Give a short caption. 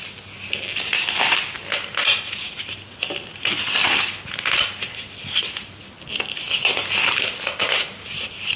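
Pages of a large book being turned and handled.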